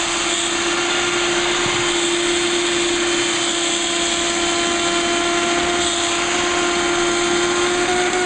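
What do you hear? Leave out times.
Variable-speed hand router with a 1/4-inch bit running steadily as it cuts along the LED panel, its motor whine wavering slightly in pitch as it is pushed through the cut. A vacuum hose runs alongside at the cut, picking up the debris.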